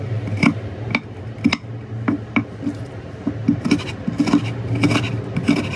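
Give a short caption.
Kitchen knife chopping an onion on a cutting board.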